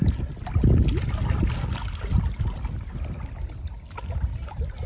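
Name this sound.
wind and water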